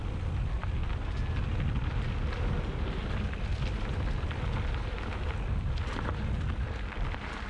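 Mountain bike rolling fast over rough dirt and rock: a heavy low rumble with crackling and rattling clicks from the tyres and bike. It jumps up sharply at the start and stays loud throughout.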